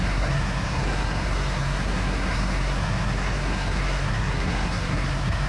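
A boat's engine running steadily under way, a loud, even low drone with a hiss of water and wind over it.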